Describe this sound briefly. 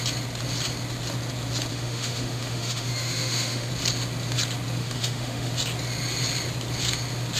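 A stack of Topps baseball cards being flipped through by hand, one card at a time.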